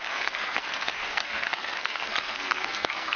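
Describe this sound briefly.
Audience applauding steadily: a dense, even run of many hand claps.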